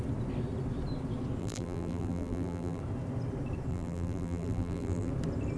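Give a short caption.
Steady low rumble of four GE P42 diesel-electric locomotives hauling a passenger train at a distance.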